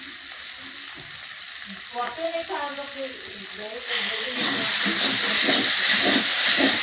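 Chopped vegetables sizzling in oil in an aluminium kadhai while a spatula stirs and scrapes against the pan. The sizzle grows louder a little past halfway, and from then on the spatula scrapes come a couple of times a second.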